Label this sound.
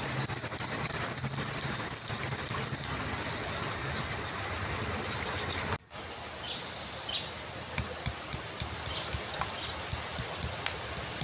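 insects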